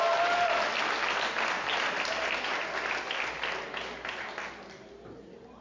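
Audience applause dying away, thinning to a few scattered claps before fading out about four and a half seconds in.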